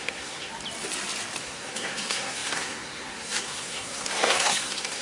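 Water from a hose splashing on wet, muddy ground, with a louder splash about three-quarters of the way in, over a steady noisy haze and a few short high chirps.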